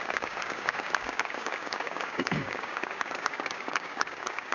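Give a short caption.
Applause from many people in the assembly chamber, a dense, steady clatter of hand claps that starts at once and keeps going.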